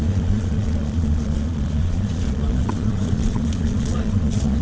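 Steady low drone of a car ferry's engines with a constant hum as the vessel moves slowly on the water, with wind rumbling on the microphone.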